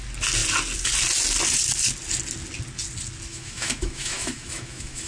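Clear plastic wrapping crinkling and rustling as it is handled around a paint bottle for about two seconds, then dying down to a few faint scattered rustles.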